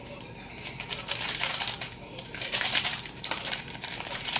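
Fingers working at a small plastic glitter container to open it: bursts of crinkling and quick clicking, in three clusters, the loudest about three seconds in.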